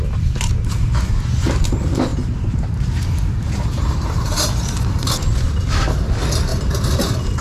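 Clothes hangers sliding and clicking along a metal garment-rack rail as garments are pushed aside and pulled out: irregular scrapes and clinks over a steady low rumble.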